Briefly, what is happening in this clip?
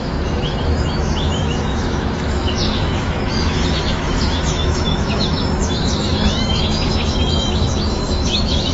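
Background birdsong.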